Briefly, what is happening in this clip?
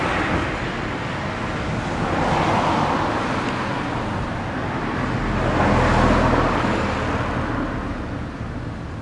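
Road traffic passing: four vehicles go by in turn, each a swell of tyre and engine noise that rises and fades away.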